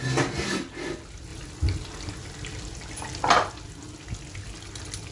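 Chicken chaap gravy simmering in an uncovered kadai: a steady soft sizzle and bubbling of oil that has separated from the masala, the sign that the chicken is cooked. A brief clatter comes about three and a half seconds in.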